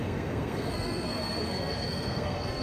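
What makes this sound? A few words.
train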